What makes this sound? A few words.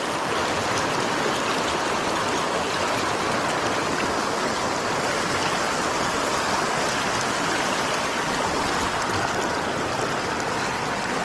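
river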